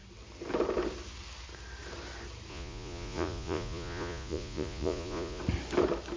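Diced onions, celery and apple sizzling in butter and olive oil in a pan, with a utensil stirring and scraping through them in irregular strokes, loudest about half a second in and again near the end.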